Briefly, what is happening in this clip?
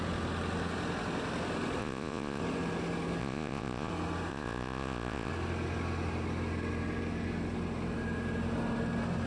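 Bobcat T450 compact track loader's 61.1 hp Tier 4 diesel engine running steadily at idle.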